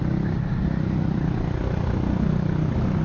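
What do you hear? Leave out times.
Racing kart engine running hard at race pace, its pitch rising and falling as the driver accelerates out of corners and lifts into them, heard from a helmet-mounted camera.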